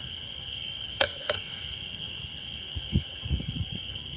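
A steady, high trill of night insects, with two short clicks about a second in and low rustling knocks in the second half.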